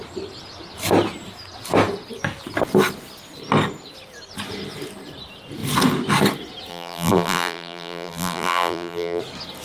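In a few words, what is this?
knocks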